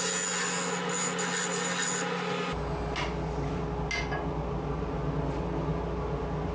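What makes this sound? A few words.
wood lathe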